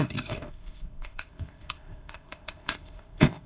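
Light clicks, taps and clinks of gloved hands handling trading cards, plastic card holders and packaging on a table, with louder knocks just after the start and about three seconds in.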